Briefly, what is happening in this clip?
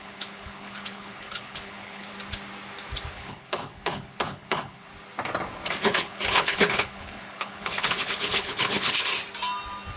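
Handsaw cutting protruding wooden plugs flush with the hull planking, in several bursts of quick back-and-forth strokes. A few separate light hammer knocks come in the quieter middle stretch.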